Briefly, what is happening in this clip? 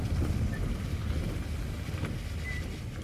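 Inside a moving car.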